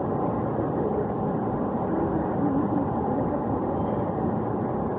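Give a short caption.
Steady busy city-street noise at night: a continuous hum of traffic, with a faint blur of distant voices.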